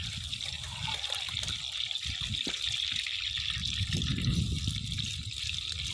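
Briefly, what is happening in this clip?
Slices of sucuk sausage sizzling in a frying pan over an open wood fire, a steady frying hiss with small crackles, over a low rumble.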